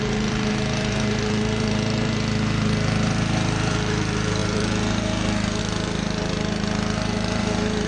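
Honda 216 self-propelled rotary lawn mower's single-cylinder four-stroke engine running steadily while cutting grass.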